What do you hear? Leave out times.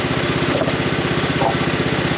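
Portable band sawmill's small gas engine running steadily, with sharp wooden knocks of sawn boards being handled and stacked.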